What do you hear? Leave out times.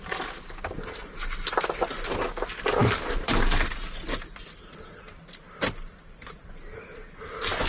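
Footsteps crunching and scraping over loose stones, with sharp clicks, in two main stretches.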